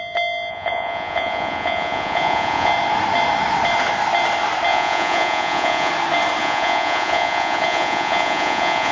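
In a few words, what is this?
crossing bell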